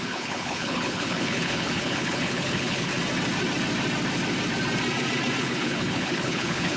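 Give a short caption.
Ice-cold 350 V8, fed by a tunnel ram with two Holley 450 four-barrel carburetors, cold-started after several days unused.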